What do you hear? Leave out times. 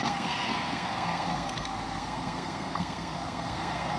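John Deere 6910 tractor's six-cylinder diesel engine running steadily under load while pulling a five-furrow plough through the soil.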